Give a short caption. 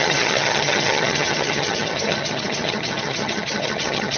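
A single click.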